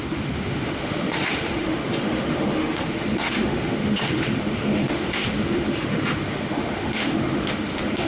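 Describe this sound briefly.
Irregular sharp clicks, taps and light scraping from repotting: a metal spoon scooping potting mix out of a clay pot and tipping it into a thin plastic cup, and small plastic nursery pots being handled.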